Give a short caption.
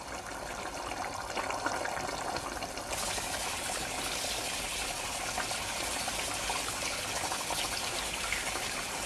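Large aluminium stockpot of pork ribs and backbones boiling hard, the foamy broth bubbling and churning.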